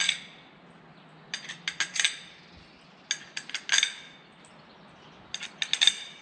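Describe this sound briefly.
Steel bolts clinking against one another and against a metal propeller hub as they are picked one at a time from a pile and fed through the hub's bolt holes.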